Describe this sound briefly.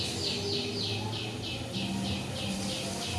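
A bird singing in the background.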